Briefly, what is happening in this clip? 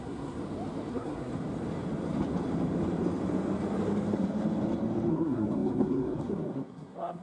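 GB Railfreight Class 73 electro-diesel locomotive approaching and passing close by, building to a loud rumble that cuts off suddenly.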